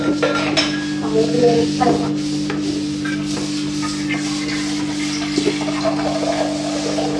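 Tissue paper rubbing and wiping over the non-stick plates of an electric roti maker, with a few light taps, over a steady low hum.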